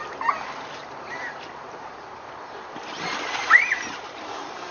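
Water sloshing and splashing in an inflatable pool as a child moves about on a ring float, with a short high squeal from a child near the end and a smaller one about half a second in.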